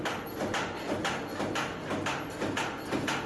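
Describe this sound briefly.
Wire straightening and cutting machine running, steel wire drawn off the coil and through its straightening rollers, with a steady, fast, even rhythm of knocks.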